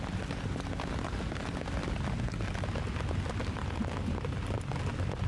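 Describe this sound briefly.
Heavy rain falling steadily, a dense patter of countless drops.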